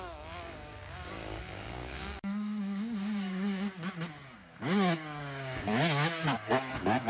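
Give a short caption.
Two-stroke motocross bikes revving hard and easing off over and over, the engine pitch rising and falling with the throttle.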